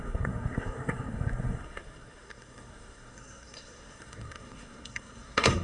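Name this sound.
microwave door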